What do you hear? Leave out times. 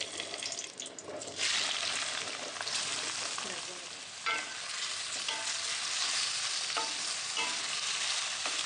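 Food frying in hot oil in a pan, sizzling and stirred with a utensil that clicks against the pan now and then.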